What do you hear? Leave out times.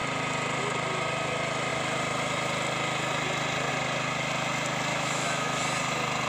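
Ride-on mower's engine running steadily at an even pitch while it cuts through tall dry grass.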